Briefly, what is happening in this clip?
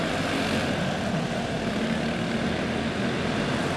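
Several racing karts with single-cylinder OHV clone engines running together at race speed, a steady overlapping engine drone inside a large hall.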